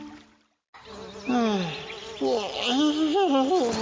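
A buzzing insect, its pitch swooping down and then wavering up and down; it starts about a second in, after a brief held tone fades into a short silence.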